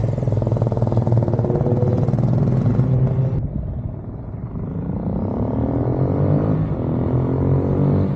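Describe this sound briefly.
Motorcycle engine accelerating and easing off as the bike rides around, its pitch rising and falling several times, with abrupt cuts between stretches.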